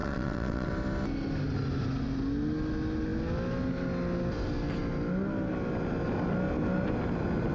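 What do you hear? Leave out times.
Arctic Cat snowmobile engine running on the trail, its pitch rising and falling as the throttle opens and closes.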